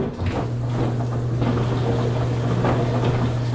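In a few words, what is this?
washing machine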